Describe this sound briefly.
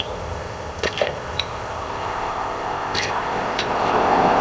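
Balsamic vinegar being measured out by the tablespoon.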